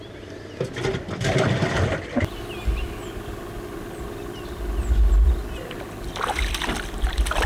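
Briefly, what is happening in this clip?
Low, indistinct voices mixed with scattered knocks and clicks of fishing gear and a cooler being handled in a small boat.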